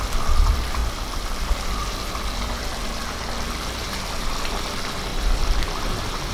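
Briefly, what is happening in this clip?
Thick tomato-onion curry gravy simmering and bubbling in a cast-iron kadai over an open wood fire, under a low rumble that rises and falls.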